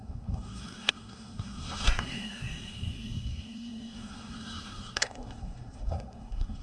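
Baitcasting reel being cast: a sharp click as the spool is released about one and a half seconds in, then the spool's high whirring whine as line pays out, fading over about two seconds. A second click comes about a second later, and a steady low hum runs underneath.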